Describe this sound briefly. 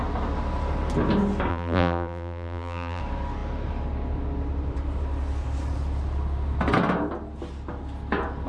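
Metal clanks and scrapes of concrete mixer truck chute sections being lifted and hooked into place: several separate knocks, a few close together, over a steady low rumble from the truck.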